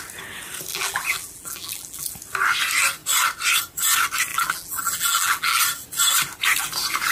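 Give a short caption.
A small plastic spoon stirring a liquid drink mixture of water, lentils, lemon slices, cinnamon and cumin in a small saucepan, faintly scraping against the pot in many quick, irregular strokes. The stirring is meant to work the cinnamon into the water, since it does not mix in easily.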